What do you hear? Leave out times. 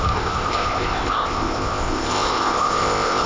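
Diesel engines of a crawler bulldozer and an excavator idling steadily, a low, even rumble with no revving.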